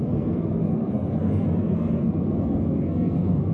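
Steady, low jet engine rumble from a formation of six twin-engine Sukhoi fighter jets passing overhead.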